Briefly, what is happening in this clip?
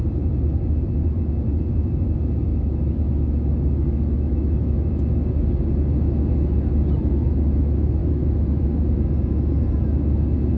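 Steady cabin noise inside an Airbus A320neo in flight: a constant low rumble of the engines and airflow past the fuselage, with a few faint steady tones above it.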